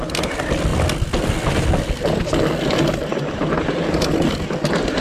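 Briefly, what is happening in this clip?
Mountain bike rolling over a rocky trail: tyres crunching over rock and dirt, with a steady rattle and many small knocks from the bike.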